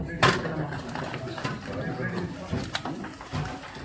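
Murmur of voices in a small room with light clatter of plates and serving utensils: one sharp, loud clink about half a second in, then a few fainter clicks.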